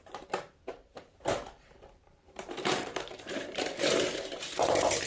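Plastic shape-sorter toy box being handled: a few sharp plastic clicks, then a few seconds of rattling and clattering as it is tipped up, loudest about five seconds in.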